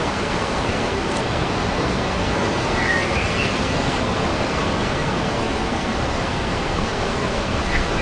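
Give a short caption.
Outdoor ambience.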